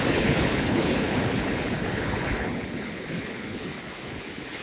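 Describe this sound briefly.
Sea waves breaking on rocks and washing back.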